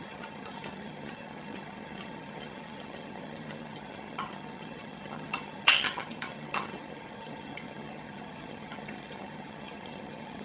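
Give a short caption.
Mouth-close eating: chewing, with a spoon clinking and scraping against a ceramic rice bowl and chopsticks tapping dishes in scattered sharp clicks.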